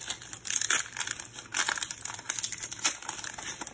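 Foil wrapper of a Pokémon Crimson Invasion booster pack crinkling and tearing as it is torn open by hand. It makes a run of irregular crackly rustles that fades near the end.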